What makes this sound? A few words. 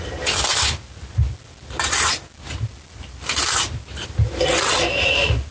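egg peeling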